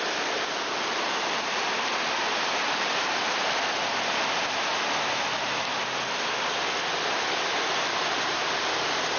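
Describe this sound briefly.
Heavy tropical rain pouring down, a loud, steady, even hiss of the downpour.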